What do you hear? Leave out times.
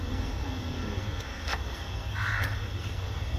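Hoof knife paring the sole of a horse's hoof: a few short, sharp cutting clicks.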